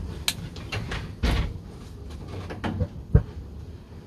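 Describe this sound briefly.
A metal loaf tin holding a baked loaf being set down on a stovetop's metal pan-support grate.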